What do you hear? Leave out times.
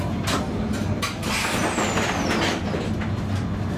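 Interior running noise of a tram.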